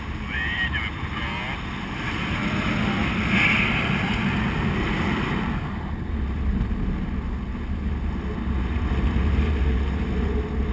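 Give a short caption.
Airflow rushing over the microphone of a camera worn by a paraglider in flight, a steady low rumbling buffet that swells and eases in gusts.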